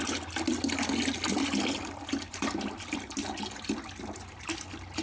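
A stream of murky water and oil pouring from the oil pan drain hole of a Dodge 230 flathead six into a partly filled plastic bucket, splashing steadily and easing slightly after a couple of seconds. The owner takes the water for rain that filled the engine while it sat for years with no spark plugs.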